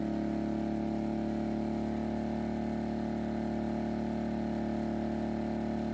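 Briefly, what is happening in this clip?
Heomaito HMT3500iD dual-fuel inverter generator running steadily on propane under heavy load from two heaters, holding an even pitch and handling the load without trouble.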